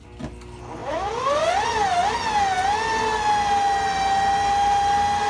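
Electric stand mixer starting up: after a click, its motor whine rises steeply in pitch as it comes up to speed, wavers up and down, then settles into a steady high whine.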